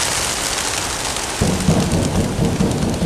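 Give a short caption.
A large flock of racing pigeons bursts from the transport truck's crates all at once, and hundreds of wings flapping together make a dense, steady rush.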